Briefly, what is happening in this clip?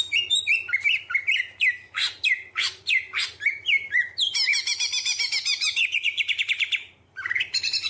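Green leafbird (cucak ijo) singing hard and without pause: a fast stream of varied chirps, whistles, trills and sharp clicks, broken by longer harsh, buzzy phrases, packed with calls mimicked from other birds.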